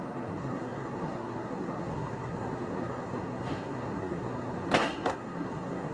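Stationary electric train humming steadily, with several fixed tones from its running equipment. A light click comes a little past halfway, then two sharp knocks close together near the end as the cab-end side door is shut.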